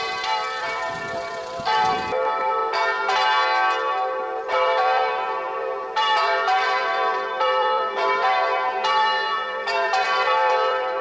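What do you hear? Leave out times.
Church bells ringing.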